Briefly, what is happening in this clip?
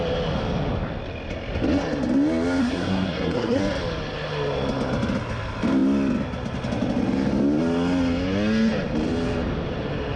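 2020 KTM 300 EXC's single-cylinder two-stroke engine, loud, its pitch rising and falling again and again as the throttle is opened and shut while the bike is ridden.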